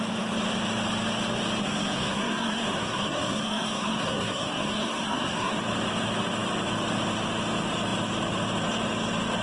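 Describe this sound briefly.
Gleaner C2 combine harvesting soybeans: a steady engine drone under load, mixed with the constant rushing noise of its header and threshing works.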